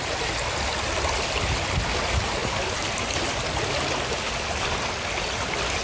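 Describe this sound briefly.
Shallow rocky stream rippling and gurgling steadily over stones.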